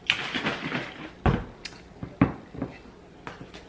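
Glass bottles being handled and set down on a kitchen counter: a short rustle, then a few sharp knocks and clicks.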